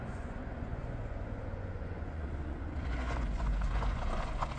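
A car engine running steadily close by, growing louder about three seconds in and easing off near the end, with crackling noise above it.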